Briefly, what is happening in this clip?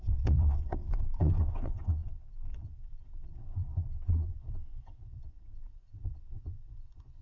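Irregular low bumps and knocks through a plastic fishing kayak's hull as the angler shifts about and handles his landing net.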